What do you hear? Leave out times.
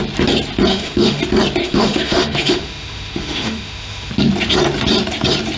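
A utensil stirring thick cake batter in a stainless steel pot, scraping and tapping against the metal sides in quick repeated strokes.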